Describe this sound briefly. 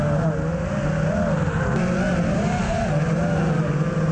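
EMAX Hawk 5 five-inch FPV quadcopter's brushless motors whining, the pitch rising and falling constantly with the throttle.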